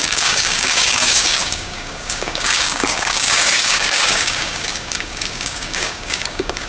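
Wrapping paper being torn and crumpled as presents are unwrapped, in irregular rustling bursts, the longest about two and a half to four seconds in.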